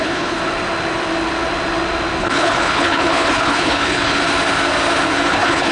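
Steady hum of ventilation and air-conditioning plant in an underground service area, with a few held tones over a hiss; it grows louder about two seconds in. A short knock sounds near the end.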